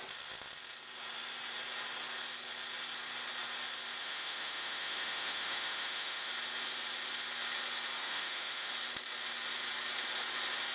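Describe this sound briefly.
Kemppi MIG welder's arc on .030" wire in short-arc transfer, set to roughly 200 inches a minute wire feed at about 100 amps on 110 V. One continuous weld.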